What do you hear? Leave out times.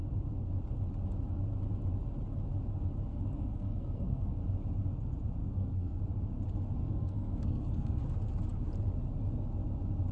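Cabin noise of a community route bus on the move: steady low engine and road rumble.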